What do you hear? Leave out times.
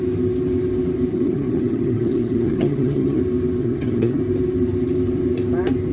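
A steady machine hum, with food sizzling in a wok over a lit gas burner.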